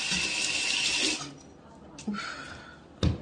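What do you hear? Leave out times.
Wet squelching and small clicks as a hand kneads yellow mustard into raw turkey thighs in a plastic tub.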